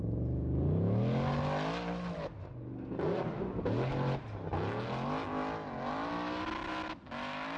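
Formula Offroad buggy's engine revving hard under full load as it climbs a steep gravel hill. The pitch rises and falls again and again as the throttle is worked, and the sound drops out briefly near the end.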